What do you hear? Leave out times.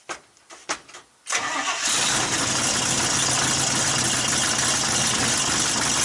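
A few clicks.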